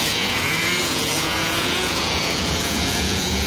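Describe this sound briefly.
Several youth motocross bikes racing, their engines revving up and down, with several overlapping engine notes rising and falling as the bikes pass.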